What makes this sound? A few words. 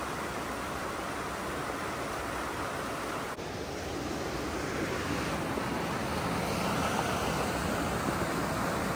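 water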